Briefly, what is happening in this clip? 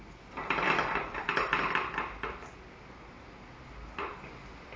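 Glass and metal kitchenware being handled on a counter: a short click.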